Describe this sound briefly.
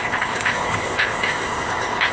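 Grapple truck running with a steady mechanical whine.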